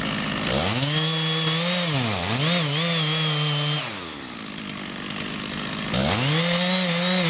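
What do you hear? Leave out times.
Gas chainsaw cutting into the base of a large tulip tree trunk during felling. Its engine pitch sags under load and recovers several times.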